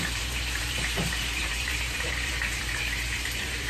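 Peeled shrimp sizzling in a frying pan on low heat, a steady crackling hiss as more shrimp are laid into the pan. A steady low hum runs underneath.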